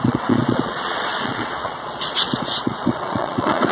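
Irregular crackling and snapping of high-voltage sparks jumping the gaps of a resistor and a resistorless spark plug, fired by an igniter through a capacitor ignition booster, with a few sharper ticks in the middle.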